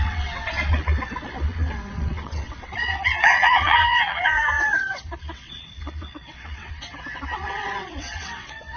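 Rooster crowing once for about two seconds, a little after two and a half seconds in, with shorter, lower clucking calls before and after it.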